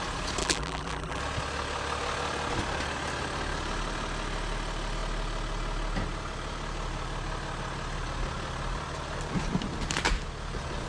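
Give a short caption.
Jeep Wrangler JL's diesel engine running steadily at crawling speed while the Jeep creeps over forest deadfall, with sharp cracks of twigs and branches snapping and scraping under the tyres and along the body now and then.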